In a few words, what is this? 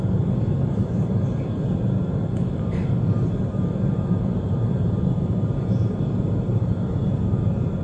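selfie stick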